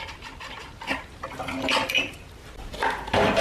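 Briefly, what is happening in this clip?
Steel wrench clinking and scraping on the rusty bolts and sheet-metal frame of an old vegetable slicer as its motor mount is unbolted. The sounds come in irregular bursts separated by quieter stretches.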